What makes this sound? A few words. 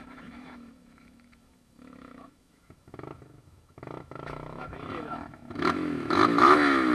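dirt bike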